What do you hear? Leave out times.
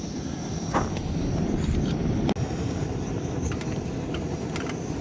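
MSR Whisperlite liquid-fuel stove burning with a steady roar like a little rocket, heating a pot of water.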